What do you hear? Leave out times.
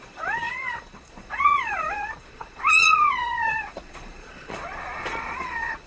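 Newborn Cardigan Welsh Corgi puppy crying: a string of about six short, high-pitched cries that rise and fall in pitch.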